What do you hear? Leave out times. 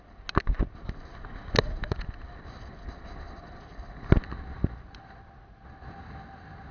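Wind rumbling on the camera's microphone, with several sharp knocks from the camera being jostled and handled.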